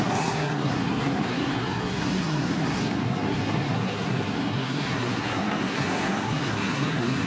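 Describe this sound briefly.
Engines of several racing pickup trucks running hard together in a continuous drone, their pitch rising and falling as they rev through the corners.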